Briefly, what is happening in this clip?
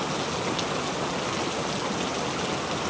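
Steady rain falling, an even hiss that neither rises nor falls.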